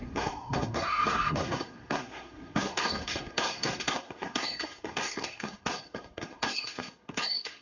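Pistol shots fired in quick succession at steel plates, the hits ringing the steel with short high pings.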